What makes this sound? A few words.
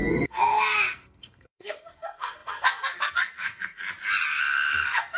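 laughter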